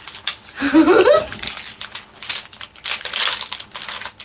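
Packaging crinkling as a small stocking gift is handled and unwrapped, in a dense crackle that gets going about two and a half seconds in. A short, loud burst of a child's voice, without words, comes about a second in.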